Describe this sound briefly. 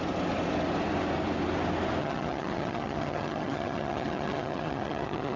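Mobile rice and corn mill running: its engine and belt-driven milling machinery make a loud, steady drone with a deep hum.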